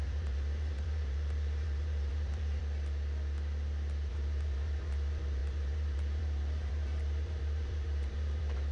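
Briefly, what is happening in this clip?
Saab 9-3 Turbo X's 2.8-litre turbocharged V6 idling steadily just after being started, freshly filled with new oil.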